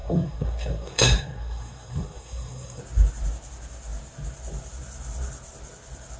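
Sugar being shaken through a stainless steel mesh sieve into a glass bowl: a faint, steady rustling hiss of the grains passing through the mesh, with a few light knocks and one sharp clink of the sieve against the bowl about a second in.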